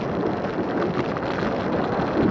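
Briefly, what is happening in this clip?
Wind rushing over the microphone while riding an e-bike, a loud, steady gusty noise.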